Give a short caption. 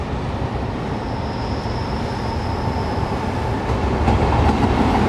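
Freight train of container wagons approaching and rolling past.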